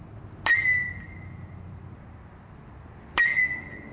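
Metal baseball bat striking the ball twice, about two and a half seconds apart: each hit a sharp ping with a short ringing tone.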